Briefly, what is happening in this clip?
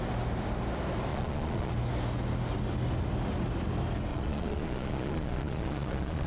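Large diesel truck engines idling close by over steady highway traffic noise.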